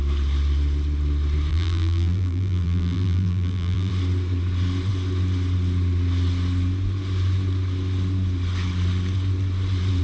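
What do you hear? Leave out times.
Jet ski engine running under way.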